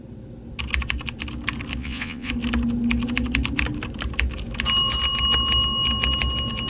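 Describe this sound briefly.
Steady hum of an Airbus A320neo airliner cabin on the ground, with a low drone.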